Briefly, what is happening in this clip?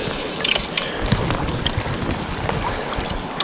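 River water running and splashing, with a few sharp knocks and clicks.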